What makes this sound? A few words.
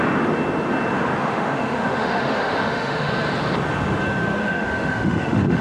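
vehicle noise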